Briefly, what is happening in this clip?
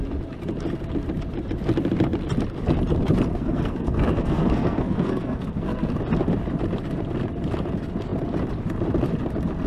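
HECHT 59399 ARMY electric ATV riding over rough, bumpy ground: a steady low rumble of tyres and running gear with frequent short knocks and rattles.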